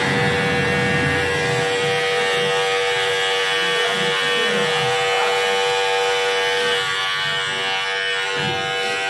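Cordless electric beard trimmer running steadily as it is drawn over the beard on the neck and jaw, giving an even buzz with a steady whine.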